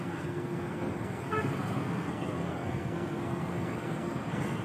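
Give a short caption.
Construction-site machinery and road traffic running steadily.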